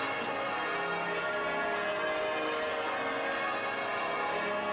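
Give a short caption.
Change ringing on Liverpool Cathedral's ring of thirteen bells, the heaviest ringing peal in the world, with an 82 cwt tenor in A♭. The bells strike one after another without a break, their tones overlapping and hanging in the air.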